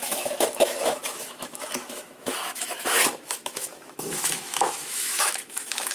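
Crinkling and rustling of a paper sleeve and foil card-pack wrappers being handled, with irregular bursts and a few soft knocks from a cardboard box being moved.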